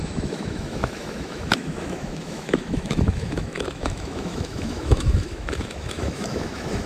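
Sea water washing and lapping over rocks at the water's edge, with wind buffeting the microphone and a few scattered sharp clicks.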